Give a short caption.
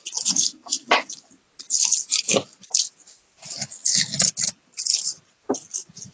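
A pointed metal tool scraping leftover pattern paper off a wood-burned wood round.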